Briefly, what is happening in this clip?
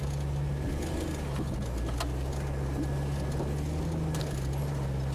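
Jeep Cherokee XJ's engine running at crawling trail speed, heard from inside the cab, its pitch rising and falling with the throttle.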